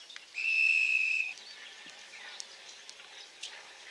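Umpire's whistle blown once: a single steady, high-pitched blast lasting about a second, starting about half a second in.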